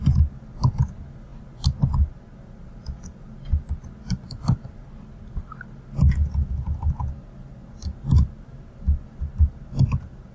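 Typing on a computer keyboard: irregular keystrokes in short runs with pauses between them, a few of them louder.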